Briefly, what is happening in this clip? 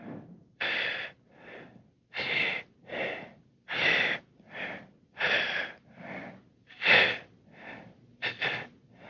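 A person's heavy, laboured breathing, dubbed over the footage.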